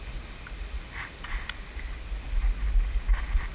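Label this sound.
microphone wind noise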